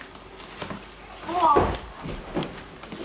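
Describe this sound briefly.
Low, indistinct voices with scattered knocks and bumps as things are shifted about under a desk.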